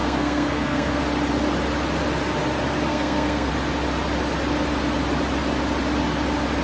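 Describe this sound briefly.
Diesel engine of a Sanrock R86 hydraulic DTH surface drill rig, a Yuchai 58 kW unit, running steadily with a constant hum while the hydraulics move the drill boom.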